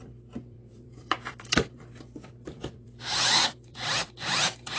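Power drill with a screwdriver bit driving a screw into a pressboard panel, run in three short bursts in the second half, after a few clicks and taps of handling.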